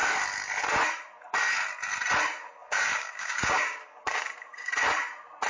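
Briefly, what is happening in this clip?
Bench-grinder abrasive wheel on an automatic band-saw-blade sharpener grinding a sawmill band saw blade tooth after tooth.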